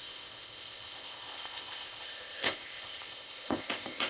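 Dough fingers frying in a pan of hot oil: a faint steady sizzle, with one sharp click about two and a half seconds in and a quick run of crackles and pops near the end.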